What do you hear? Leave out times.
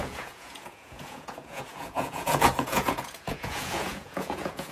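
Scissors cutting packing tape and scraping along a cardboard shipping box, with the cardboard rubbing and knocking as the box is turned.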